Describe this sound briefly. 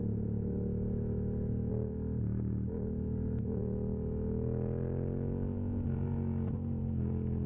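Yamaha MT motorcycle engine running under way at road speed, with wind rush.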